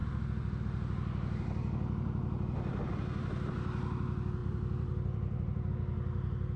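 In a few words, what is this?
ATV engine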